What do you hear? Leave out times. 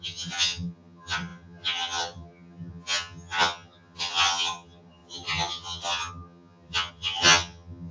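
Typing on a computer keyboard: irregular clusters of key clicks with short pauses between them.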